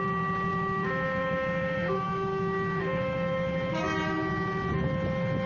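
Railway level-crossing warning alarm sounding a repeating two-tone, high-low pattern that changes pitch about once a second, over a steady low rumble of idling traffic.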